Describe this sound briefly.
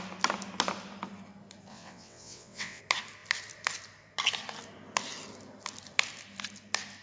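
Metal spoon mixing mashed potato with cream and egg yolk in a bowl: irregular scrapes and taps of the spoon against the bowl as the mash is stirred.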